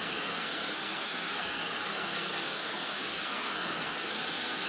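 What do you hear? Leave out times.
NLB Spin Jet rotating water-jet head blasting a floor at 40,000 psi: a loud, steady hissing rush with a faint whine that wavers slowly in pitch.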